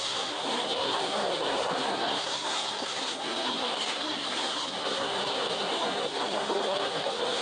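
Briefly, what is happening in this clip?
Jet ski underway, its engine and the rush of water around the hull making a steady, even noise.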